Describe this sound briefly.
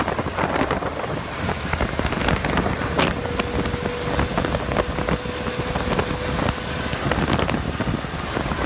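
Open-top off-road buggy driving on a gravel dirt road: the engine runs under wind buffeting the microphone, with tyres crunching and the body rattling.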